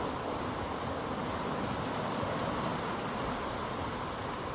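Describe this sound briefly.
Mountain stream rushing over and around a low concrete weir, a loud steady rush of water.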